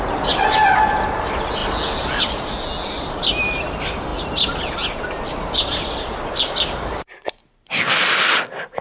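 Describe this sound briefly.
Small birds chirping in short high calls over steady outdoor background noise.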